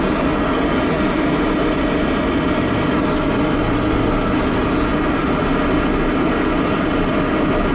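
XYZprinting Da Vinci Jr. 3D printer running as it lays down its first-layer test strip: a steady mechanical hum.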